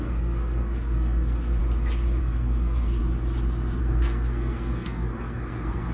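Newly installed hydronic boiler system running: a steady low hum from the circulator pumps and boiler, with faint water trickling sounds in the copper piping.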